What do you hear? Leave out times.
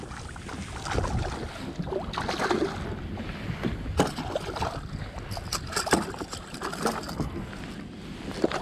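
Water lapping and splashing around a plastic fishing kayak, with wind buffeting the microphone and irregular knocks from the hull and tackle.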